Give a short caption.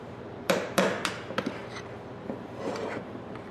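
Hammer blows on a screwdriver driven against the peened-over pivot washer of old steel slip-joint pliers, metal-on-metal knocks meant to pry the washer up so the pivot pin comes apart. The blows are irregular.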